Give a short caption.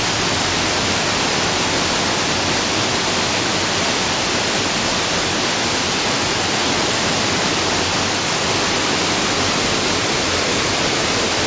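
Havasu Falls pouring into its pool and over the travertine cascades below, a steady, loud rush of falling water.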